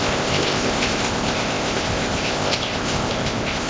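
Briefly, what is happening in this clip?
Steady rain falling on roof and hard ground, with runoff pouring off the roof edge in a stream and splashing below.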